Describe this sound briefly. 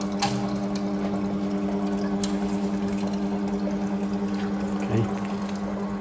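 Motors and water pump of a running desktop filament extrusion line.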